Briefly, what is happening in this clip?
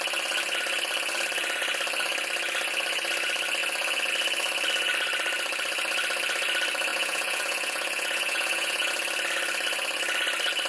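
PM Research Solar Engine #3, a flame-licker vacuum engine, running steadily on its spirit burner's flame with a fast, even mechanical clatter. The burner is set where the engine runs well, and the beat holds steady throughout.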